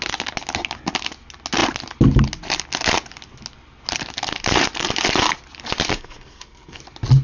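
Plastic cellophane wrappers of Panini Prizm football card cello packs being torn open and crinkled, in irregular bursts. One sharp thump near the end.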